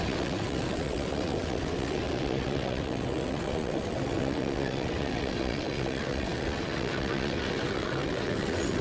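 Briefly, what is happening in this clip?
Freight cars of a long mixed train rolling steadily past, with a continuous rumble and clickety-clack of wheels over rail joints.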